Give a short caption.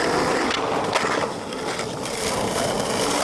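Skateboard wheels rolling over concrete pavement, broken by sharp clacks of the board popping and landing.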